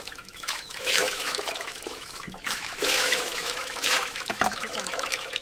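Water splashing and pouring in several separate bursts.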